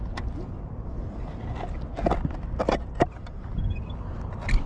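A handful of sharp metallic clicks and knocks as scrap metal is handled and pulled off a neodymium fishing magnet, several coming together around two to three seconds in and one more near the end, over a steady low rumble.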